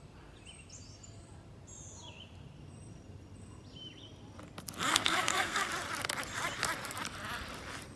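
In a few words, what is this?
handling noise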